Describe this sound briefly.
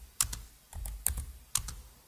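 Typing on a Mac computer keyboard.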